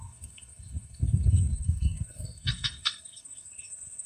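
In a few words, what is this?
bird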